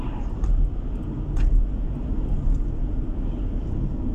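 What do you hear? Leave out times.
Car driving at a steady speed, heard from inside the cabin: a continuous low rumble of tyres and engine.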